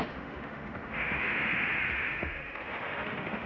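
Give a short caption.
Archival World War II battlefield recording of a tank battle: bursts of machine-gun fire and gunshots over a dense, continuous rumble.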